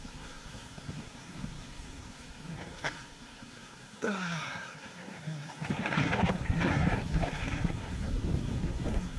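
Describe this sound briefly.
Wind buffeting the microphone in irregular low gusts, over footsteps and rustling on a leaf-littered path.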